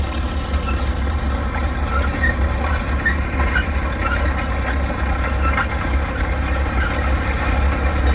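1920s Cletrac crawler tractor's Model A Ford four-cylinder engine running steadily with a low, even exhaust note as the crawler creeps along on its tracks.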